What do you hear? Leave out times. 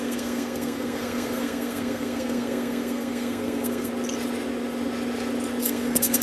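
Light scraping and small clicks of a steel smoothing broach in a pin vise being worked through the freshly bushed brass pivot holes of a Regula cuckoo clock movement plate, with a few sharper clicks, over a steady hum.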